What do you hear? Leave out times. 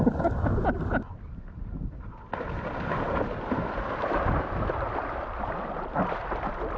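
Water sloshing and gurgling, heard muffled with the microphone dipped under the lake surface. The sound changes abruptly several times, between stretches of quieter rumble and louder rushing.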